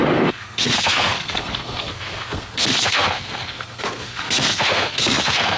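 Gunfire in a firefight: about six bursts of shots at irregular intervals, each starting sharply and trailing off.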